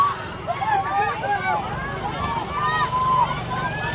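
Many voices calling and chattering over one another, with a steady low rumble underneath.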